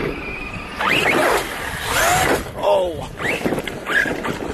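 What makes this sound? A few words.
RC car motor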